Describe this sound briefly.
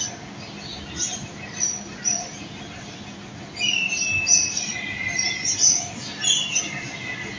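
Birds chirping.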